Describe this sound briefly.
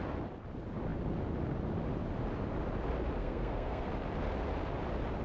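Wind rushing over a skydiver's camera microphone.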